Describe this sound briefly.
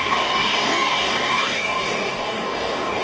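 Handheld gas torch burning steadily, its flame aimed into a crucible to melt sterling silver.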